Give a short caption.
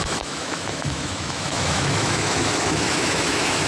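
Heavy tropical downpour.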